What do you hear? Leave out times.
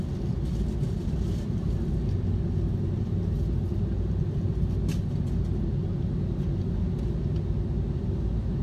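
Steady low rumble inside the cabin of an Airbus A330-300 taxiing at low engine power, the engines humming and the wheels rolling over the taxiway, with a few faint clicks.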